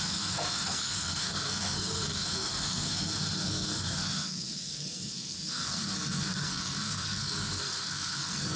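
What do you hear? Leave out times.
Milk-powder gulab jamun balls deep-frying in oil in a wok, a steady sizzle, as a wire spider strainer turns them.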